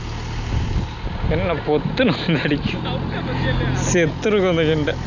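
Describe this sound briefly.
People talking in short spurts of speech, over a steady low hum that runs throughout.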